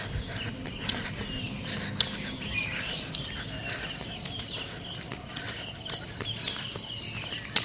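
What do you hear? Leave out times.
Insects chirring steadily in a fast, continuous pulse, high in pitch.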